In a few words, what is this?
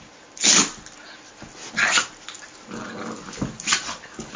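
dogs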